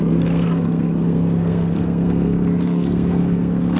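A steady low hum of unclear source runs throughout and is the loudest sound. Over it come light, scattered splashes and drips from kayak paddles dipping into the water.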